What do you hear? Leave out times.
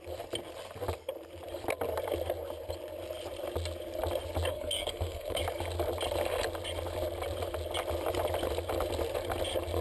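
Mountain bike riding over a rough dirt trail: the tyres rumble and the bike and camera mount rattle and clatter constantly over the bumps.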